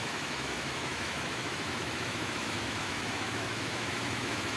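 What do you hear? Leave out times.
Heavy rain falling, a loud, steady hiss.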